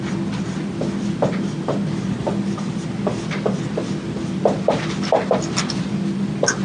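Dry-erase marker writing on a whiteboard: a run of short strokes and squeaks, the loudest few about four and a half to five and a half seconds in, over a steady low hum in the room.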